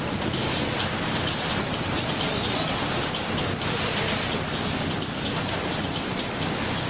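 Motor boat engine running with a steady low rumble, under a constant wash of wind and water noise.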